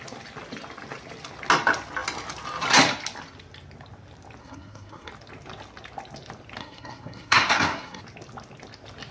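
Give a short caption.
A metal spatula clattering and scraping against an aluminium kadai as raw chicken pieces go into frying masala, over a low steady sizzle.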